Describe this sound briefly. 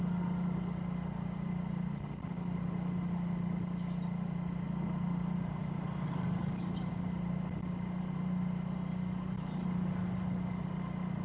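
A vehicle engine running steadily at an even speed.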